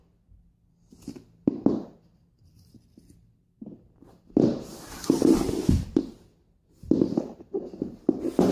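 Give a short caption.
Plastic Schleich toy horse knocked and scuffed along a wooden floor in short quick runs of taps, with pauses between runs.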